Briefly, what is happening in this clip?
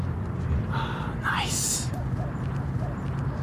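Outdoor park ambience.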